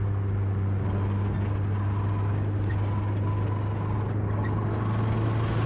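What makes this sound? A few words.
tractor engine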